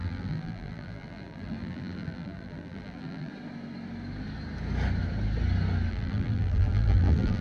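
A Toyota LandCruiser four-wheel drive's engine labouring at low speed as it crawls up a steep rocky hill climb, its low rumble growing louder about halfway through as it takes the steepest part.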